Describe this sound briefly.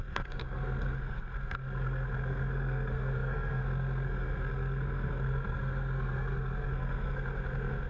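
Sport motorcycle engine running at fairly steady revs while riding, picked up close by a bike-mounted camera.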